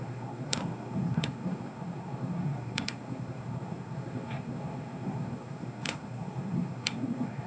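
Mexican jumping beans twitching and rocking on a hard tabletop: sparse, faint clicks at irregular intervals, about eight in all, two of them close together a little past two and a half seconds in. Each click is a seed capsule jolted against the table by the moth larva moving inside it.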